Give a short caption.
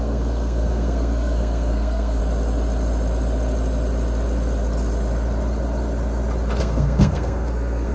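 Cat 311 tracked excavator's diesel engine running steadily under load while the machine works.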